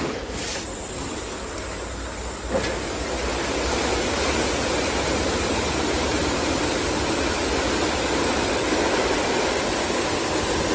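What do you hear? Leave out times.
Christ Genius Vitesse C160 rollover car wash machine running its wash cycle.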